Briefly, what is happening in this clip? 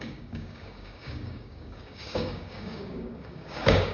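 Fabric shopping-trolley bag being fitted onto its folding metal frame: handling noise and knocks.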